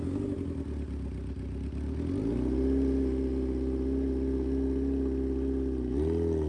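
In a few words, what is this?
motorcycle engine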